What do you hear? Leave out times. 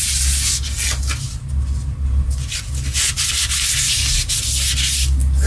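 A book page being rubbed down with a paper towel and the flat of a hand onto a wet-painted journal page to lift the stencilled paint: dry, scratchy paper-on-paper rubbing in repeated strokes.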